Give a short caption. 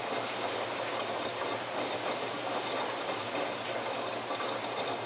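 LG WD12596 front-loading washing machine's drum turning during a rinse: a steady churning of wet clothes and water with irregular clatter over a low motor hum.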